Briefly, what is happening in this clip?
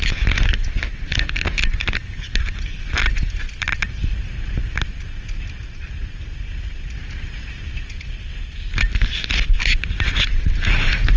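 Skis scraping and chattering over hard-packed, grooved snow while being towed uphill on a drag lift, with many sharp clicks and knocks throughout.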